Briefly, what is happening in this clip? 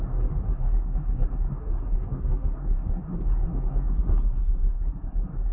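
Steady low road and tyre rumble from a BMW iX3 electric SUV on the move.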